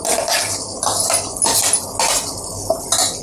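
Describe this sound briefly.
A spoon scraping and knocking repeatedly against the rim of a glass bowl as thick tomato-onion paste is scraped into a pan, with a steady sizzle of chicken frying in oil underneath.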